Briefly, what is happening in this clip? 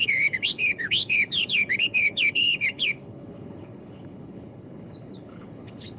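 A songbird singing long runs of quick, high chirping notes in three spells.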